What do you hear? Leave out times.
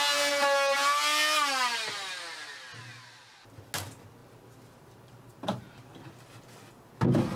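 Corded oscillating multi-tool buzzing as it cuts into a wooden camper floor.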